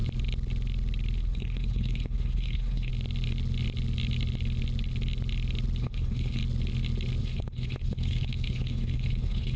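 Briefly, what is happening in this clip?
Inflatable hovercraft's engine and caged fan running steadily at cruising speed over snow, with a steady hiss and scraping from the skirt sliding on the snow.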